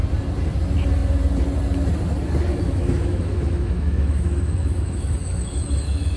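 MBTA commuter rail train of bi-level coaches rolling along a station platform, a steady low rumble of wheels and the diesel locomotive.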